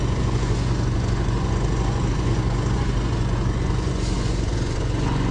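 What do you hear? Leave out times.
Engine of a Honda three-wheeler ATV running steadily at low riding speed, heard close up from the rider's seat.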